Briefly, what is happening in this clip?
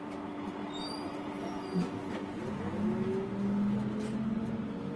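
City bus engine and drivetrain running under way, heard from inside the cabin as the bus pulls along.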